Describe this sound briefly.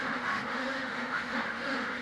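A large flock of white domestic ducks quacking all together in one dense, continuous chorus of overlapping calls.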